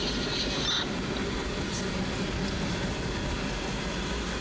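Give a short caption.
Freight train of tank cars rolling past at a grade crossing: a steady, continuous noise of wheels on the rails and cars going by, heard from inside a car.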